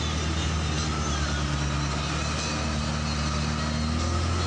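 Truck engine heard from inside the cab, pulling steadily up a steep, rocky dirt track under load; its note shifts about four seconds in.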